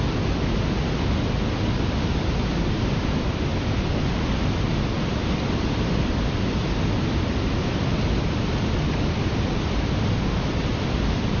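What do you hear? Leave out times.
Waterfall rushing: a loud, steady, even wash of falling water.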